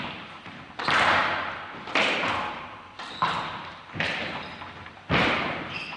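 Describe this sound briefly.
Squash rally.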